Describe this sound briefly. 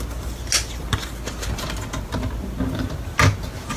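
Cardstock and a holding magnet being handled in a stamping platform: a short paper rustle, a few light taps, and two sharp clicks.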